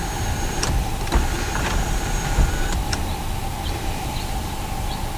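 Electric motor of a 2021 Honda HR-V's power moonroof running as the glass panel slides open: a steady whine that stops and starts a few times, with clicks where it does.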